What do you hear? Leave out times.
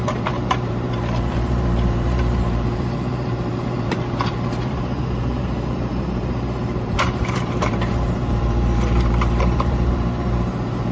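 Morooka MST600 crawler forwarder's diesel engine running steadily under load while its hydraulic grapple loader lifts logs onto the bunk.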